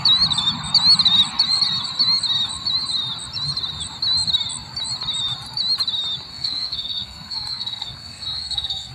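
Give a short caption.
Birds screeching at night: a long series of short, shrill, high calls, each with a quick wavering dip in pitch.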